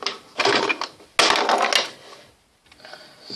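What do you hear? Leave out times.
A coin clinking and rattling between cupped hands in short bursts.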